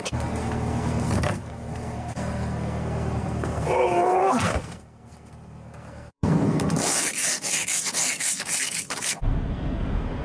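A car engine running with a steady low hum, a click and a short wavering squeak. Then quick rustling and scraping from bags being handled in the car's open trunk, and a brief low rumble near the end.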